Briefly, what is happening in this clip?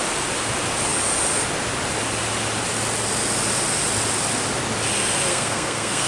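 Steady rushing of flowing water.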